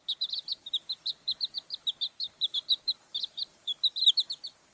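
Baby chicks peeping: a rapid, continuous run of short, high chirps, several a second.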